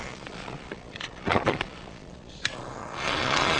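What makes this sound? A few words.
firecracker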